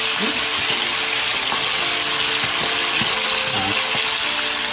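Fresh spinach frying in hot bacon grease: a steady, spattering sizzle, which the cook puts down to the water in the spinach.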